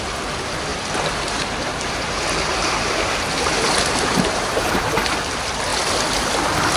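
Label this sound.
sea waves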